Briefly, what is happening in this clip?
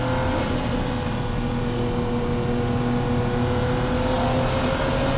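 Straight-six engine of a Toyota JZX drift car heard from inside the cabin, running steadily on part throttle with its note slowly rising.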